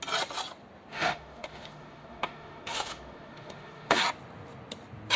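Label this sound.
trowel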